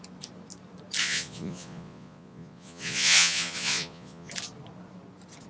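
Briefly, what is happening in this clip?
Whipped cream being piped from a plastic piping bag.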